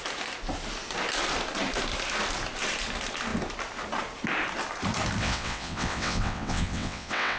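Plastic bag crinkling and rustling as raw goose meat is worked out of it by hand, with two sharp clicks, one about halfway through and one near the end.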